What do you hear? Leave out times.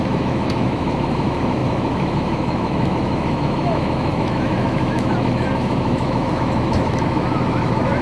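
Fire engine's diesel engine running steadily, a loud drone with a constant hum.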